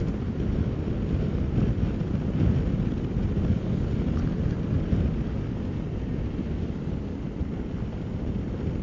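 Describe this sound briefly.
Steady low rumble of wind on an action camera's microphone while riding a Honda Dio single-cylinder scooter, with the scooter's engine and tyre noise blended in.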